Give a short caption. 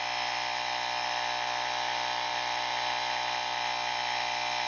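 Suaoki portable tyre inflator's compressor running steadily with an even hum, pumping air into a motorcycle's front tube tyre.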